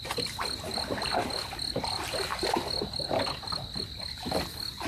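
An insect chirping in a steady high pulse, about five times a second, over irregular short knocks and rustles close by.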